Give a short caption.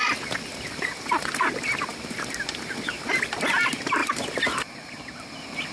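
Domestic ducks and chickens calling in a crowded pen, clucking and quacking over one another.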